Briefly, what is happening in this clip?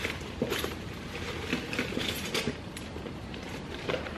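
Handling noise close to the microphone: faint rustling and crinkling with irregular small clicks and taps as small items are gathered up.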